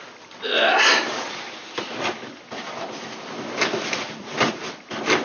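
A person straining as he reaches out of a seated position, with a breathy grunt or exhale about half a second in, followed by soft knocks and rustling as a padded drone bag is grabbed and dragged over.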